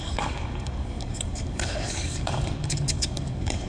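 Sharp plastic pops of a pickleball rally, paddles striking the hollow plastic ball and the ball bouncing on the hard court. There are four main pops at irregular intervals, the loudest in the middle, over a low steady background noise.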